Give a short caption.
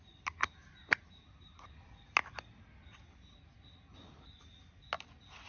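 Small plastic toy kitchen pieces being handled.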